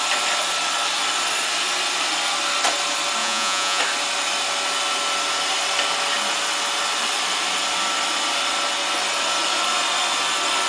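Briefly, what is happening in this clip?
Roomba robot vacuum running on a pool table: a steady whir from its motors and brushes.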